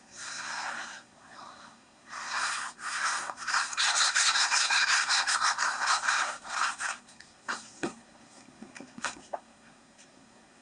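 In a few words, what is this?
paper rubbing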